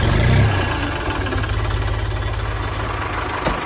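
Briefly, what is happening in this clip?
Tractor engine idling steadily, with a knocking diesel-like clatter.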